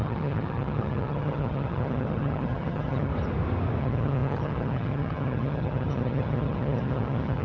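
Steady low rumble with an engine drone, typical of a diesel freight locomotive running out of sight.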